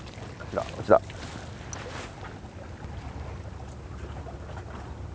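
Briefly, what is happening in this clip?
Steady low rumble of wind on the microphone by the open sea.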